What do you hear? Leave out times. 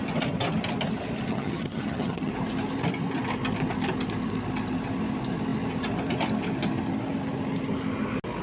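JCB 3DX backhoe loader's diesel engine running under load while the machine works at pulling out bamboo.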